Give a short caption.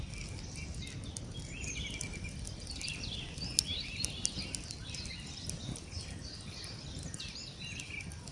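Wood campfire crackling, with scattered sharp pops over a low rumble, while small birds twitter in the background.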